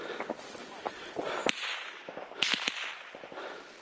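Gunfire during a firefight: one sharp crack about one and a half seconds in, then three in quick succession about a second later, over footsteps and rustling through dry wheat.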